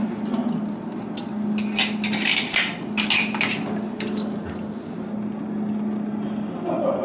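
Thin knife scraping and clicking against a blue maxima clam's shell as it is shucked, with a quick run of sharp clicks about one and a half to three and a half seconds in.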